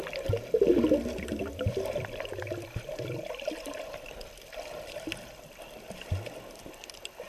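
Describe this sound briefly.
Water sloshing, gurgling and splashing, muffled as heard by a waterproof camera at the surface dipping in and out of the water.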